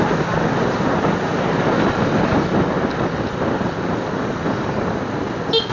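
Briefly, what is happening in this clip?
Onboard sound of a Suzuki Smash underbone motorcycle riding in town traffic: steady wind rush on the microphone over the running small four-stroke single-cylinder engine.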